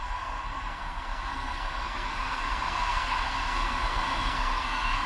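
Wind rushing over an action camera's microphone in paraglider flight, a steady noisy rush with a low rumble that swells about halfway through and eases near the end.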